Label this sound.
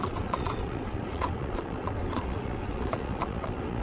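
bird pecking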